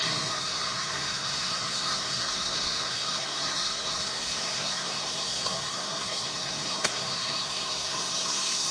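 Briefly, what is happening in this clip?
Tracked robot chassis's electric drive motors and gearboxes whining steadily under a hiss as it climbs with its swing-arm tracks, the pitch of the whine drifting slightly lower.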